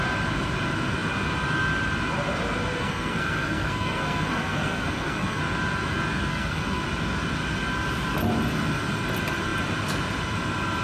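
Steel coil slitting line running, a steady mechanical hum with a thin whine from the slitter and recoiler drives. A single metallic clank about eight and a half seconds in.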